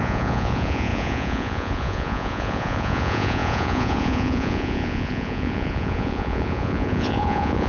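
Road traffic at a busy city intersection: cars passing close by, their tyre and engine noise swelling and easing. Near the end there is a short click and a brief tone.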